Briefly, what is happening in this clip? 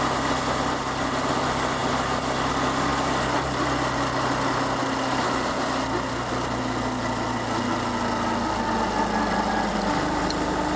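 Honda Cross Cub 110's small single-cylinder four-stroke engine running on the move, heard from the rider's seat.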